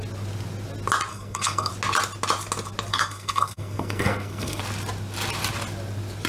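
Metal fork clicking and scraping against a salad bowl while tossing dressed lettuce: a quick run of sharp clicks, then softer rustling of the leaves.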